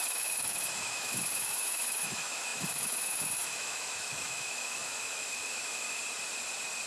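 Insects singing: three high-pitched buzzing trills of about a second each with short gaps, which stop about four seconds in, over a steady thin high drone.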